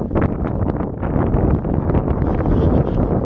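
Wind buffeting the microphone: a loud, uneven low rumble with irregular gusts.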